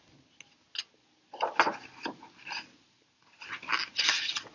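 Paper picture book being handled and its pages turned: a faint tick, then short quiet rustles about two seconds in and a longer rustle around four seconds in.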